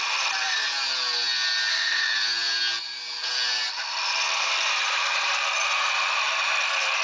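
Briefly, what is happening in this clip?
Makita 9565HZ1 1100 W angle grinder running at speed and cutting into a metal bar, its disc shrieking against the steel. Its motor note sinks each time the disc is pressed into the cut and recovers between passes, about half a dozen times.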